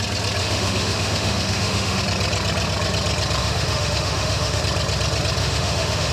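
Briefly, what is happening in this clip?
Jabiru 5100 air-cooled flat-eight aircraft engine idling steadily, turning its propeller.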